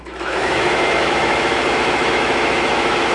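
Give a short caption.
Bernina domestic sewing machine stitching a straight seam through quilt blocks.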